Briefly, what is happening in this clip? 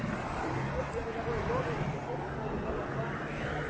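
Beach crowd chatter over the steady low hum of motorboat outboard engines idling near the shore.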